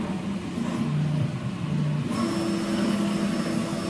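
Stepper motors of an Original Prusa i3 MK3S+ 3D printer humming as the bed and print head move between points during its automatic bed calibration. The hum comes as short held tones that change pitch with each move, and a high whine joins a little past halfway.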